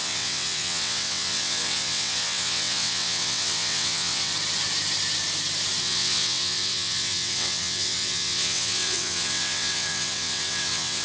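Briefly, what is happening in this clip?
Christ C100 rollover car wash running: the rotating side brushes and water spray working over a car, making a steady rushing noise over a low motor hum.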